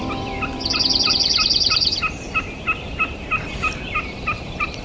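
Bird calls: a fast high trill lasting about a second, and a short two-pitched call repeated about three times a second throughout. A piano chord fades out at the start.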